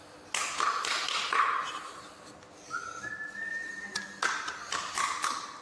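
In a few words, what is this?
whistling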